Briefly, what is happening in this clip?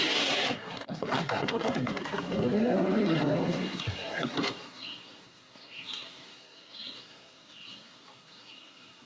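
Camper van door handling: two short rushing noises, a run of latch clicks.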